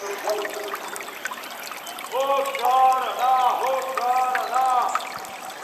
Rjecina, Zakalj, mulino
Goatsheperd living in canyon of river rjecina near old mill zakalj